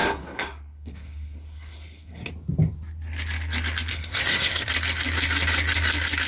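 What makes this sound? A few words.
hard candy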